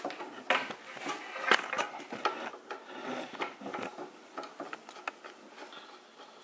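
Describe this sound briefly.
A screwdriver and hands working at the steel upper blade guide of a switched-off band saw.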